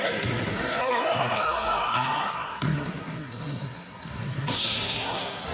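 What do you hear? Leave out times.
A basketball bouncing on a wooden gym floor amid players' voices, all echoing in a large hall.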